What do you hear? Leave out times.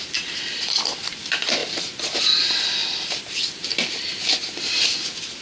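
Handling sounds on a craft table: scattered light clicks and taps with soft rustling, as a wooden stir stick is set down and a disposable glove is pulled from its box.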